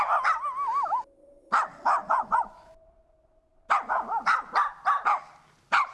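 A small Coton de Tulear dog barking in quick runs: a burst of barks with a wavering yelp, a run of four barks, a longer rapid run, and a last single bark near the end.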